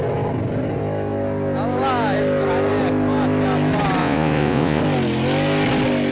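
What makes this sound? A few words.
car engine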